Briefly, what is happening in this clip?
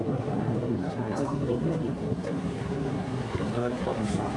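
Wind buffeting the microphone with a rough, uneven rumble, over the wash of sea water against the wharf.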